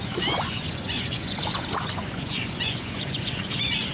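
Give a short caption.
Birds chirping over open water, short high calls repeated quickly and steadily.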